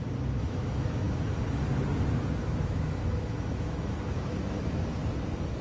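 Steady low rumbling background noise with a faint constant hum, without any distinct events.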